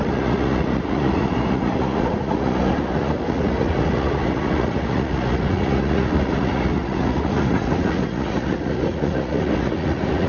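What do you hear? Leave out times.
Freight cars of a mixed freight train rolling past close by: a steady rumble of steel wheels on the rails, with wheels clicking over the rail joints.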